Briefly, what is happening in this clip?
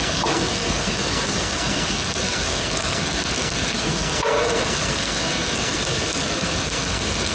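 Steady rain falling on a pond and foliage.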